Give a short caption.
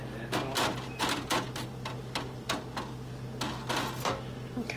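Spatula scraping and knocking against a disposable aluminium foil pan and a saucepan while sauce is spread and scraped out: a series of sharp clicks and scrapes, some in quick pairs.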